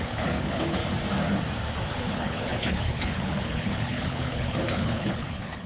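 Diesel engines of a Cat tracked excavator and a dump truck running steadily, with a few metallic clanks. The sound cuts out for an instant near the end.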